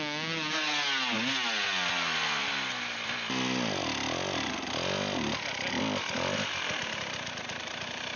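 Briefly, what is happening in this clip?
Two-stroke enduro motorcycle engines revving hard.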